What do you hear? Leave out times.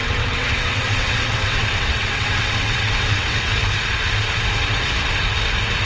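Formula Yas 3000 single-seater race car running on track: a steady loud rush of noise with a heavy low rumble, and the engine's pitch faintly and slowly rising and falling underneath.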